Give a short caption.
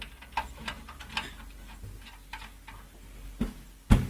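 Metal desktop computer case being handled and shifted about: scattered knocks, clicks and rubbing, with a few sharper knocks.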